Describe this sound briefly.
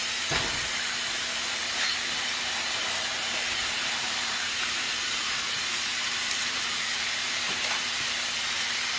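Steady hiss with a low hum underneath and a few faint clicks.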